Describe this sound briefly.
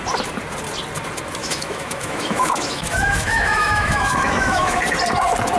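Hen decoy ducks of the domestic mallard type quacking.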